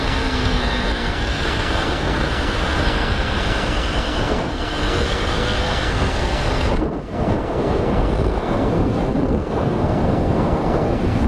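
KTM RC motorcycle running at road speed, heard from the rider's seat under heavy wind noise on the microphone. The sound dips briefly about seven seconds in.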